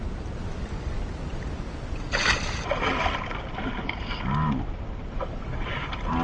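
A released snook kicks free of a hand at the waterline with one sharp splash about two seconds in, followed by water sloshing and splashing against the boat's side, over a low steady rumble of wind on the microphone.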